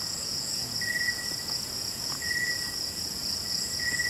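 A night chorus of crickets and other insects trills steadily and high. A lower chirp repeats about every second and a half, and there is a single sharp click near the end.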